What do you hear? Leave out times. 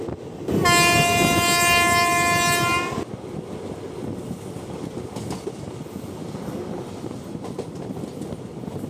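Indian Railways passenger train running at speed, heard from the side of a moving coach: a steady rumble of wheels on rail.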